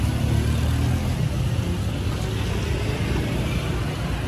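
Street traffic: a motor vehicle's engine hum, strongest in the first second and a half and then easing, over steady road noise.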